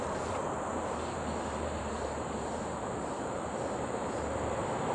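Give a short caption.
Steady outdoor background hum.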